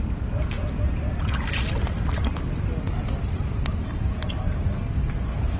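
Feet wading through shallow water with soft sloshing as scoop nets are moved through it, with a few light clicks, over a steady high-pitched insect trill and a low rumble.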